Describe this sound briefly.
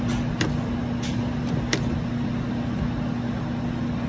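A steady low hum over faint background noise, with a few light clicks and taps scattered through.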